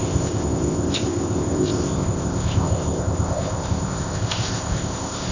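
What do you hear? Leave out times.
A steady, high-pitched insect chorus drones on without a break over faint low background hum. The whole sound cuts out for an instant a few times.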